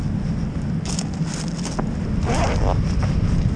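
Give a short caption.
Strong wind buffeting the microphone over the wash of ocean surf, with scattered crunches of wet beach pebbles.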